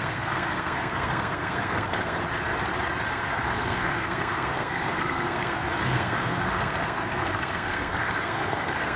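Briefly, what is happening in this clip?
Concrete mixer's engine running steadily under load while the drum turns.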